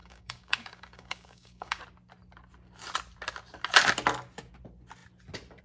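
Plastic blister packaging of a Hot Wheels toy car crackling, clicking and tearing as it is pried open by hand, with the loudest crinkling burst about three and a half seconds in.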